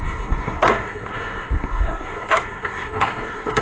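Workshop handling noise: a run of sharp knocks and clinks as tools and parts are picked up and set down, the loudest just under a second in.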